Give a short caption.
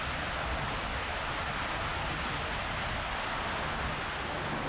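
Steady rushing of the 9/11 Memorial reflecting pool's waterfalls, water pouring down the walls into the pool, swelling louder a couple of times.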